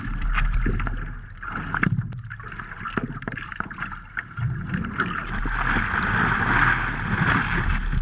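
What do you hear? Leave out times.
Water splashing and rushing against a stand-up paddleboard's nose, with wind buffeting the board-mounted camera's microphone.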